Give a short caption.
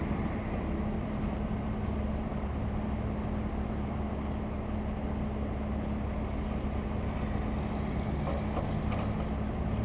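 Heavy wrecker's diesel engine running steadily under load while its winch cable pulls an overturned semi-trailer upright, a constant low hum. A few short sharp clanks or knocks stand out now and then.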